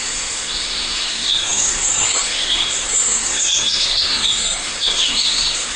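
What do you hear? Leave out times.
Small birds chirping and twittering: many short, high calls in quick runs, with a couple of brief lulls, over a faint steady background hiss.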